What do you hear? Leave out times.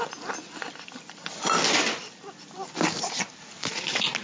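Scattered clinks and knocks of a metal cat-food tin on a wooden sill as cats eat from it and nudge it about.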